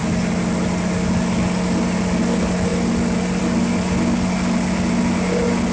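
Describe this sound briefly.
ATV engine running steadily at road speed, a constant even drone, with wind rushing past the open vehicle.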